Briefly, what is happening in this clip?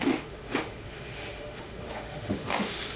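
A person chewing mouthfuls of juice-soaked crushed ice: a string of short, irregular crunches.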